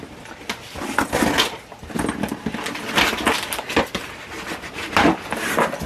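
Packing tape being sliced with a cutter along the top of a large cardboard box, with scraping and rustling of the cardboard and several sharp clicks.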